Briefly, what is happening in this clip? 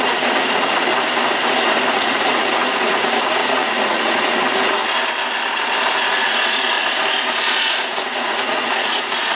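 Craftsman belt-and-disc sander switched on and running, its motor and abrasive giving a steady grinding whir as a piece of Lexan (polycarbonate) is pressed against it to round the corners.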